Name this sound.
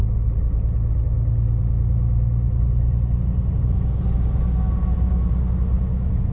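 truck engine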